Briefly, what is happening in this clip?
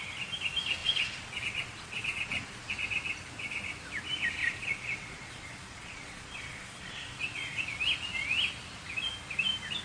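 Songbirds chirping and singing faintly, many short repeated chirps throughout.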